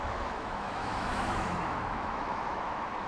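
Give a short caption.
City street traffic noise.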